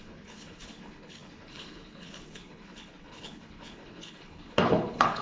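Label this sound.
dog brush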